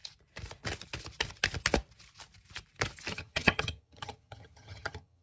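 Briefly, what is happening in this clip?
A deck of oracle cards being shuffled by hand.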